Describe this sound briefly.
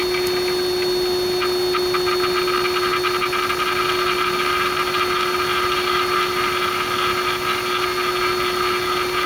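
Steady hum and whir of the small electric motor turning a rotating display turntable.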